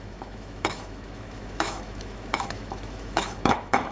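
Blue cheese cream sauce simmering in a nonstick frying pan with a steady soft hiss, while a spoon stirs and scrapes through it to baste hamburg steaks, with short scrapes against the pan about once a second. The sauce is being reduced.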